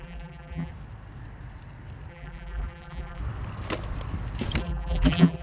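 Handling noise while a sheepshead is unhooked in a mesh landing net: a steady low rumble with a few sharp clicks and scrapes about three and a half seconds in and a cluster more near the end.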